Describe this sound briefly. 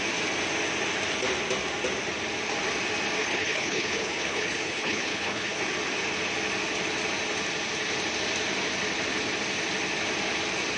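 Steady mechanical drone of LPG cylinder plant machinery at a circumferential seam welding machine, with a few sharp metallic knocks.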